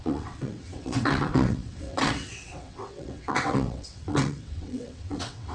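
Laundry being handled at a front-loading washing machine's open drum: an uneven series of short knocks and rustles, roughly one a second.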